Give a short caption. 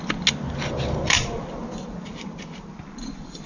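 Metal parts of a BMW K100 alternator being handled and fitted back together: a string of small clicks and scrapes as the housing halves are slid over the rotor.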